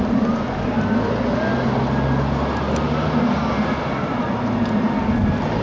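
Heavy diesel earthmoving machinery running steadily, a deep engine hum with faint higher tones that slide up and down.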